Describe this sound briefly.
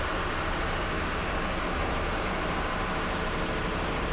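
Diesel engine of an MSRTC bus running steadily under way, a constant droning hum.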